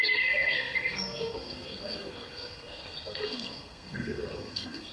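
A fast, high-pitched chirping trill that is loudest in the first second, followed by scattered fainter chirps.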